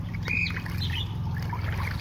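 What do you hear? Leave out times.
White domestic ducks splashing and paddling in a plastic paddling pool, water sloshing and trickling as they dip and preen, with short bird chirps now and then over a steady low rumble.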